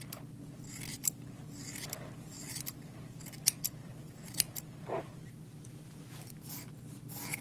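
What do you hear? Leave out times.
Scissors snipping hair close to a binaural microphone: short, irregular snips scattered throughout, some much louder than others, over a faint steady low hum.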